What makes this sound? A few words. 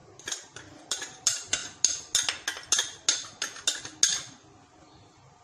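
spoon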